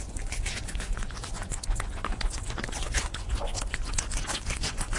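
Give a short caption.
A small pet chewing pieces of watermelon fed from a fork: a dense, irregular run of crisp, wet crunching clicks.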